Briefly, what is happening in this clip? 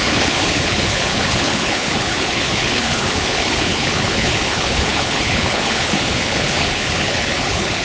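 Steady rushing outdoor noise, even throughout, with a few faint ticks.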